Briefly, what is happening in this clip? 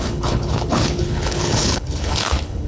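Woven plastic sack crinkling and rustling as stone blocks are shifted about inside it.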